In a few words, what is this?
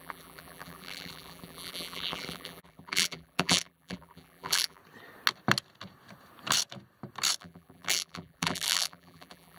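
ratchet wrench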